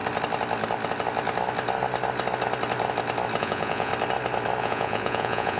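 Husqvarna 359 chainsaw's 59 cc two-stroke engine idling steadily.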